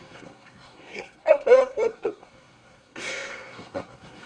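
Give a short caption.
Shih Tzu digging and pawing at a bed comforter: fabric rustling and scattered small scratches.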